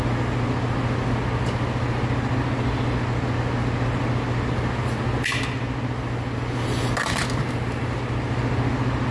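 Two sharp metal clicks from a folding multitool's pliers working cannon fuse, the second, about seven seconds in, louder than the first, over a steady low hum.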